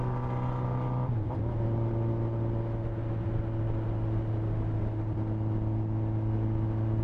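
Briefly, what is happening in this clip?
Sport motorcycle's inline-four engine heard from the rider's helmet microphone while riding, holding a steady note most of the time.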